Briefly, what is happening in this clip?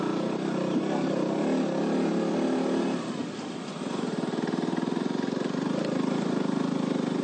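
KTM RC 125's single-cylinder 125 cc engine running under load on an uphill climb.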